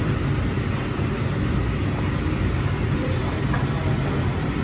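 Steady low rumble and hiss of restaurant background noise, the kind made by ventilation and exhaust fans over tabletop grills.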